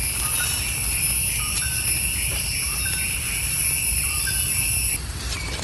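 Insects droning in a steady, high-pitched chorus that cuts off suddenly about five seconds in.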